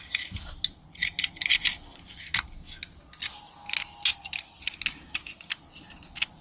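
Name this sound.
small metal parts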